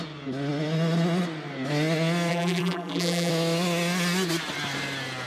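KTM 125 SX two-stroke motocross bike pulling up through the gears. The engine note climbs, falls back at each shift and climbs again, about four times, then settles lower and quieter near the end.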